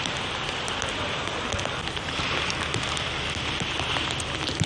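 Light rain: a steady patter with single drops ticking sharply and irregularly close to the microphone.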